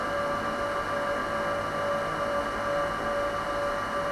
one of two tubes of unclear purpose, kalmistupark, tallinn